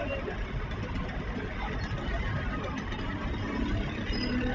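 Busy street noise: motor vehicle engines running, with the voices of a crowd mixed in.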